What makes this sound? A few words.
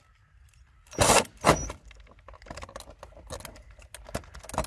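hole saw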